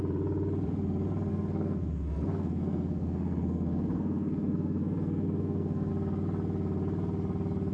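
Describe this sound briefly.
Can-Am Renegade XMR 1000 ATV's V-twin engine, fitted with an aftermarket megaphone exhaust, running steadily at an even speed with little change in pitch.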